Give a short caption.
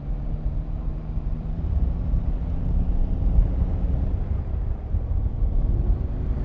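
Yamaha Tracer 9 GT's three-cylinder engine running as the motorcycle climbs through bends, its note rising and falling with the throttle, under a steady low rush of wind on the microphone.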